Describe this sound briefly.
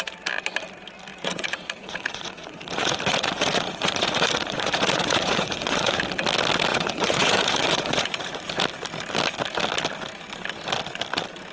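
Specialized Stumpjumper mountain bike rolling over dirt singletrack and leaf litter, heard through a camera mounted on its frame.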